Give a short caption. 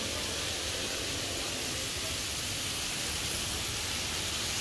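Heavy rain pouring onto a road, a steady hiss, with vehicles driving through the water on the road.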